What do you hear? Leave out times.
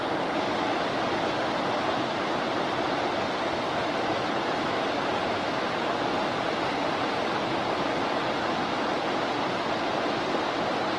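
Mountain river rushing steadily over rocks and small rapids, a constant even noise of flowing water.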